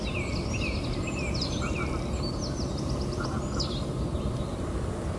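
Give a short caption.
Small songbirds chirping and twittering in quick flurries of short high notes, over a faint steady outdoor background hiss.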